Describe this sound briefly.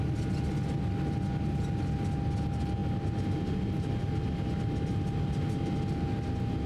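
Cabin noise inside a Boeing 777-300ER during takeoff and initial climb: the GE90 engines run at high thrust as a steady, even drone with a steady high whine over it.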